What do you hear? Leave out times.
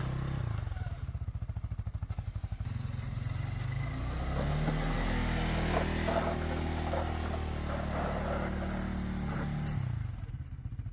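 CFMoto CForce 600 ATV's single-cylinder engine running under load while plowing snow.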